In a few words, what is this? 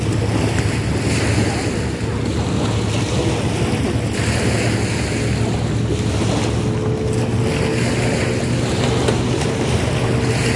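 wind and water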